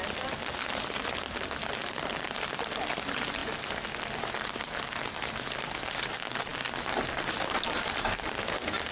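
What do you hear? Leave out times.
Steady rain falling, with a dense run of small drop hits close by.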